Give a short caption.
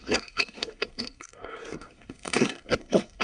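Close-miked chewing of a mouthful of black-bean-sauce ramen noodles: wet, sticky mouth sounds and rapid small clicks, with a few brief pauses.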